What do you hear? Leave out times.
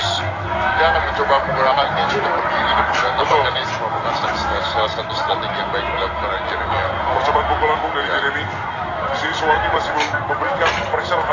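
Arena ambience at a live MMA fight: a steady crowd rumble with shouted voices, and a few sharp knocks.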